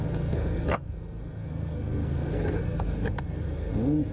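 A single shot from an upgraded Tokyo Marui VSR-10 spring airsoft sniper rifle about a second in, a sharp snap. A steady low engine-like drone runs underneath.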